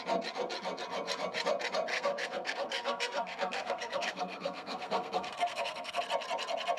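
Steel round file rasping back and forth inside a steel pin hole on a car lift's arm-mounting block, in quick strokes several a second over a steady ringing tone. The hole is being reamed out because its top edge is mushroomed and the arm pin won't fit.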